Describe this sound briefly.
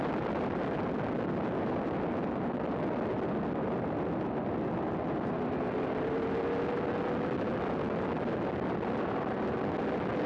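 Yamaha R1 inline-four sport bike at full track speed, with steady wind rush on the microphone and the engine note underneath, rising in pitch a couple of times as it pulls through the revs.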